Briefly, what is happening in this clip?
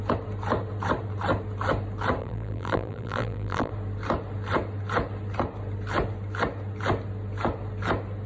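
Knife chopping red capsicum into strips on a plastic cutting board.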